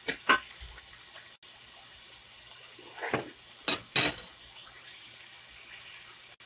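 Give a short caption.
Diced onion and garlic sizzling in oil in a stainless steel pan, with a spoon stirring and scraping, clicking against the pan in clusters of sharp knocks.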